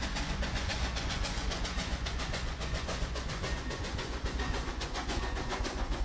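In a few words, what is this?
steam locomotive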